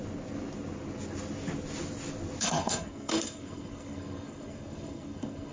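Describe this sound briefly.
Dishes and utensils clinking.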